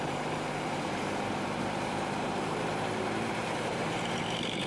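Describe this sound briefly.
Heavy diesel engines of a Kobelco excavator and a six-wheel dump truck running, their pitch rising and falling as the loaded truck pulls away.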